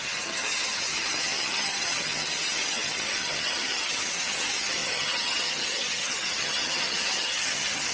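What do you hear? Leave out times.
Angle grinder with an abrasive cut-off disc cutting through 2-inch round iron, a steady, loud grinding noise that holds unchanged throughout.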